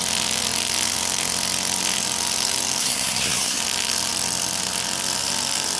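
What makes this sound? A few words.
string trimmer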